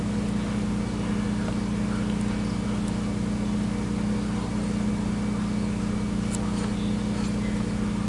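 Steady low machine hum made of several fixed pitches, with a few faint clicks.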